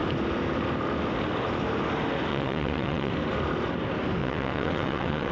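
Yamaha Ténéré 250's single-cylinder engine running steadily as the motorcycle rides through city traffic, heard from the rider's position under a dense rush of wind and road noise.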